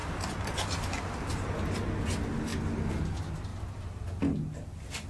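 LUTZ elevator car after a floor button is pressed: a steady low hum with noisy background and light clicks. The car doors shut with a thump about four and a half seconds in, after which the surrounding noise is muffled.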